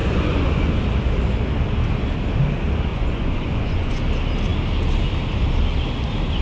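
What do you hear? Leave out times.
Steady road traffic noise from the highway beside the park: a constant low rumble with hiss.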